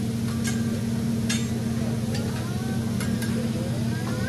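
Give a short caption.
Food sizzling on a hot hibachi griddle, with irregular sharp clicks of metal spatulas striking and scraping the cooking surface over a steady low hum.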